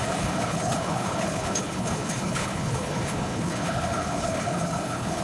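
Food sizzling on a large round flat-top griddle over a steady hiss, with a few sharp clinks of long metal utensils against the griddle, the loudest about one and a half seconds in and near the end.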